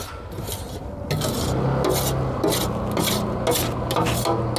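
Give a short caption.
Metal spoon scraping roasted gram flour off a steel plate into a kadai of sugar syrup.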